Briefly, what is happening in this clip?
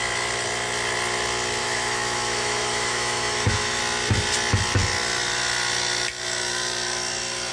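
A small electric appliance motor running at a steady speed.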